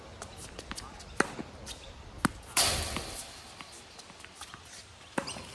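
Tennis balls being hit and bouncing on a hard court: a few sharp pops about a second apart, with a brief, louder rush of noise about two and a half seconds in.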